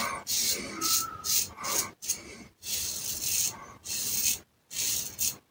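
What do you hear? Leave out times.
Parker Variant adjustable safety razor with a Sputnik blade, set to 4, scraping through lathered stubble on the chin and neck, each stroke a crisp rasp with short pauses between.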